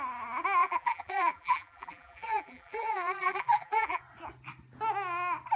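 A baby squealing and laughing in a string of high-pitched shrieks, the first one sliding down in pitch, with wavering laughs about three seconds in and again near the end.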